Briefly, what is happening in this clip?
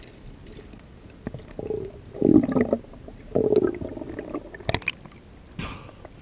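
Muffled underwater noise as a diver moves with a speargun.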